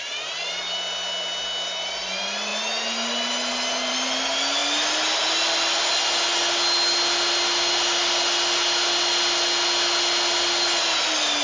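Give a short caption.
Router spindle motor on a ShopBot CNC router whining at about 5,000 RPM.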